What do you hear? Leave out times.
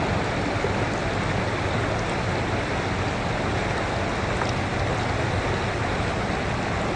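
Shallow river water running steadily over riffles and stones.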